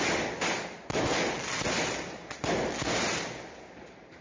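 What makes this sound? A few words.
fireworks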